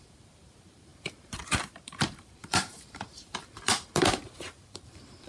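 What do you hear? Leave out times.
Plastic DVD cases handled by hand.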